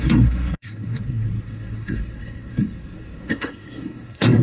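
Screwdriver clicking and knocking against the metal lock mechanism and linkage rods inside a Toyota HiAce door while the lock is being worked loose: a sharp click near the start, two lighter clicks past the middle and the loudest knock near the end. A low steady hum runs underneath and fades out about three seconds in.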